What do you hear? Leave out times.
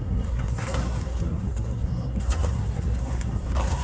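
Steady hum of a motorized kayak's electric motor over a low rumble of water and wind.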